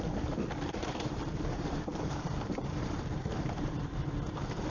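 Plastic bags and cardboard boxes rustling and crinkling as trash is rummaged through in a dumpster, over a steady low rumble.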